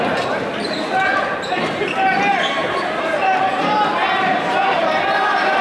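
Basketball being dribbled on a hardwood gym floor, with crowd voices in the echoing gymnasium.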